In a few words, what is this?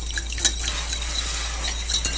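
whisk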